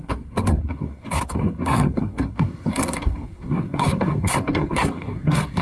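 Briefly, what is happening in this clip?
Socket wrench ratchet on a long extension clicking through repeated back-and-forth strokes as it turns a seatbelt anchor bolt through the carpet into the floor.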